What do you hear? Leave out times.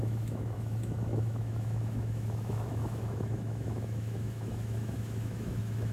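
A speedboat's outboard motor running steadily at speed as it tows, a constant low drone, with wind buffeting the microphone and the rush of the wake.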